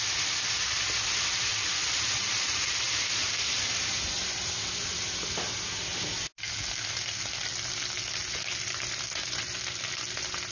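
Bacon strips frying in a skillet: a steady sizzle, broken by a brief dropout about halfway, then a crackling sizzle with many small pops.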